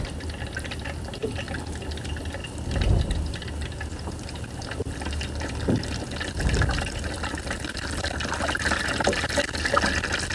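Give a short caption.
Prawn fritters frying in hot oil in a small pot.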